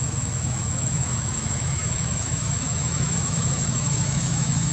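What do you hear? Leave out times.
Steady high-pitched insect drone, one unbroken tone throughout, over a low steady rumble.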